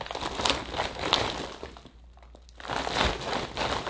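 Large clear plastic bag of cannabis buds crinkling as it is handled, in two spells with a short pause about two seconds in.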